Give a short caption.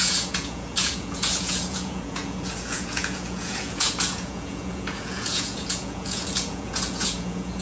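Paper cupcake liners crinkling and rustling as they are pulled apart and pressed into a metal muffin tin, with irregular light crackles and taps.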